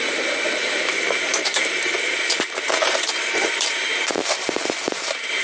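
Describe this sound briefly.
Steel parts of a buggy's chain-drive spool clinking and rattling as they are handled and set down on a concrete floor, in irregular clusters of sharp clicks.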